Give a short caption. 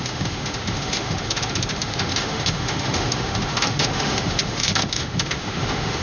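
Heavy rain drumming on a car's windshield and roof, heard from inside the moving car, with scattered sharper drop hits over a steady low rumble of road and engine noise.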